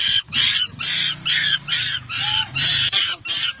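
A young monkey screeching in a rapid series of shrill cries, about ten in four seconds, with a motorcycle engine running low underneath.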